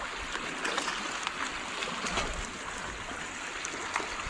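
Small harbour waves lapping and trickling against a sandstone rock shelf, with a low wind rumble on the microphone about two seconds in.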